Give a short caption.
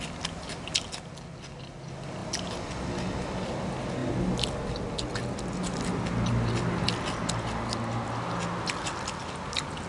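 Close mouth sounds of a person eating: chewing.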